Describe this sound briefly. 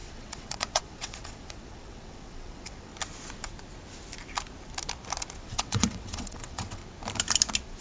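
Plastic Redi Barrel twisty puzzle being turned by hand: light, irregular clicks and clacks of its pieces as the layers are twisted, in quick clusters with short pauses between.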